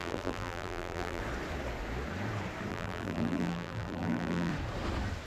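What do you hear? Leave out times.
A car's front tyre pushing through a shallow, stony river, with water rushing and splashing against the wheel and wind noise on the microphone.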